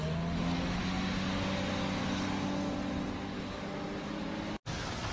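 Case IH Axial-Flow combine running steadily with a low engine drone while it unloads corn into a semi grain trailer. The sound drops out for an instant about four and a half seconds in.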